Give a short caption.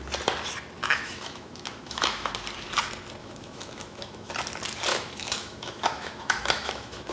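Small cardboard box being opened and handled by hand: paperboard flaps crinkling and scraping, with irregular light clicks and rustles.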